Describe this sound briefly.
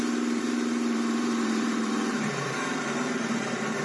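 A Beier SFR-1-HL sound module plays a sampled Sherman tank engine through the RC model's speaker.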